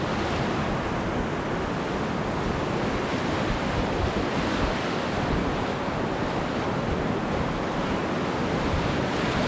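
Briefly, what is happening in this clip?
Whitewater rapids rushing and churning steadily around an inflatable kayak, with some wind buffeting the microphone.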